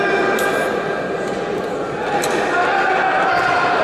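Background murmur of voices in a large sports hall, growing louder in the last second or so, with two faint sharp clicks.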